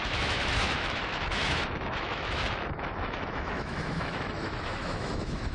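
Boeing 737-800 jet airliner on final approach, its CFM56 engines roaring as it passes low overhead with gear down, mixed with heavy wind buffeting on the microphone. A high engine whine comes in about halfway through as the aircraft goes over.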